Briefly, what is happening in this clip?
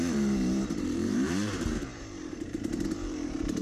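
Yamaha YZ250 two-stroke dirt bike engine revving up and down over and over as the rider works the throttle, the pitch rising and falling many times.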